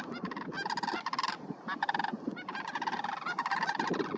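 A flock of sandhill cranes calling, with many rolling, rattling calls from several birds overlapping and a brief lull about halfway through.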